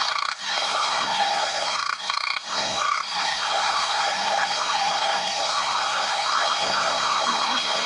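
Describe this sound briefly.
Compressed-air spray gun hissing steadily as finish is sprayed onto an oak panel.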